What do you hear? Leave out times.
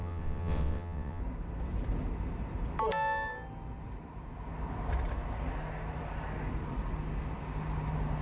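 Steady engine and road noise of a 1-ton truck driving at expressway speed, heard inside the cab, with a few short knocks from the road.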